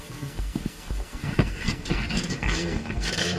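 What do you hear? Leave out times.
Citroën AX's petrol engine revving hard, its pitch rising and falling several times.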